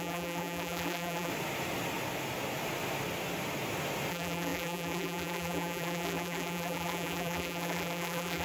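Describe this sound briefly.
Grain sorting machine running steadily, with split green gram streaming through its steel outlet chutes: a constant loud machine hiss that does not change.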